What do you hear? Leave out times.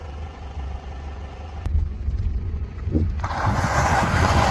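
Car tyre crushing objects on asphalt over the low rumble of the car.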